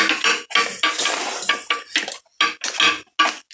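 Steel crankshaft locking rod clinking and scraping against the metal of a Peugeot TU5JP4 engine as it is wiggled into the flywheel locking hole, an irregular series of short clinks, about three a second.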